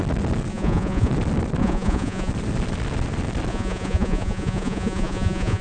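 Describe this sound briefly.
Kawasaki ZX-10R inline-four engine running steadily at highway cruising speed.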